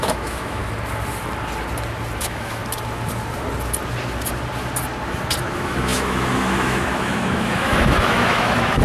rog Traugutta i Sienkiewicza, Lodz
Traugutta Sienkiewicza Lodz
18 November 2011, 10:05